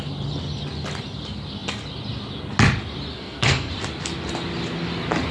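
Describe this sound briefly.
Basketball bouncing on a concrete driveway and striking the hoop.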